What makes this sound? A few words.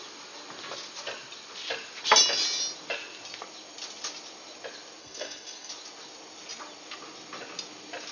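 metal clinking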